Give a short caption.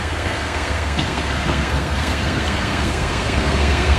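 A freight train of covered hopper cars rolls past.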